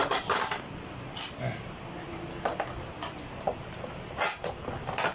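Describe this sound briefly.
Light plastic and metal clicks and knocks as the black plastic seat of a baby tricycle is fitted onto its metal seat post with screws.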